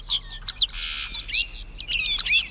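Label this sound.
rooster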